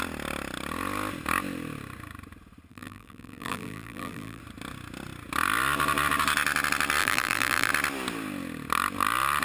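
Quad bike engine revving up and down as it rides, then opened up hard about five and a half seconds in, holding high revs with a loud rushing noise over it, before easing off and climbing again near the end.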